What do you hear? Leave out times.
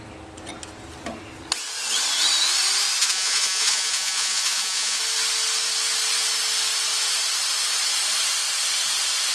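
Corded electric drill boring a pilot hole into a rusted, snapped-off steel hinge stud for a screw extractor.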